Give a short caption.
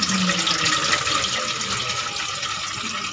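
Water poured from a plastic jug into a steel cooking pot.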